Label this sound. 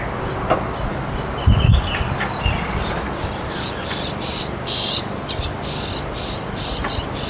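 nestlings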